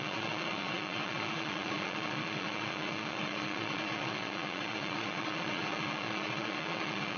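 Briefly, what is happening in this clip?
Hot air rework station blowing steadily while heating a chip off a phone logic board: an even rushing hiss from the air stream with a low steady hum from its fan.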